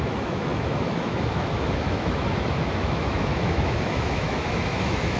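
Pacific surf breaking on a sandy beach: a steady wash of noise, with wind rumbling on the microphone.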